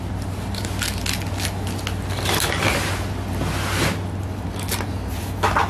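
Small clicks and rustles as a new nylon dog collar and its tag are handled and the tag is taken off, with one sharp snap a little before the middle.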